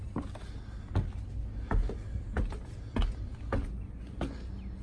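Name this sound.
footsteps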